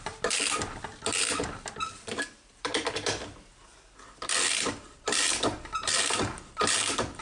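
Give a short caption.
A hand ratchet being swung back and forth on a bolt threaded into a BMW E36 rear wheel hub.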